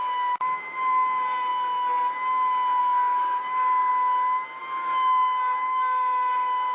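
Table-mounted wood router running at a steady high whine while a chamfer bit cuts a bevel on the edge of a round wooden disc, the loudness rising and dipping as the cut goes on. The sound cuts out for an instant just under half a second in.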